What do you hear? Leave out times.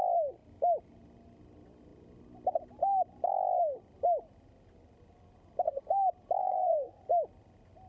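Spotted dove cooing.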